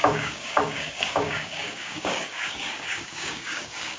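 Whiteboard duster rubbing across a whiteboard, erasing: several brisk back-and-forth strokes, strongest in the first two and a half seconds, then lighter rubbing.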